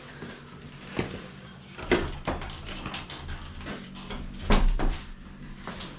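Footsteps going down a staircase: an irregular series of knocks and scuffs, with one heavier thump about four and a half seconds in, over a faint steady low hum.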